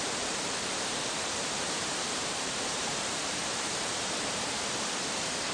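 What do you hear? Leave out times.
Iguazú Falls: the steady rush of a great mass of falling water, an even, unbroken noise.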